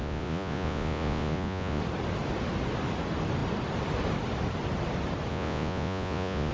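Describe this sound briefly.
High Force waterfall on the River Tees.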